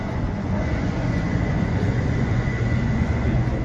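Steady city street background noise, a low traffic-like rumble with a thin, steady high tone running through it.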